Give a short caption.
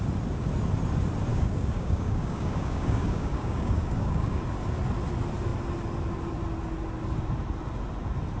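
Gilera Fuoco 500 three-wheeled scooter's single-cylinder engine running on the move, mixed with steady road and wind noise.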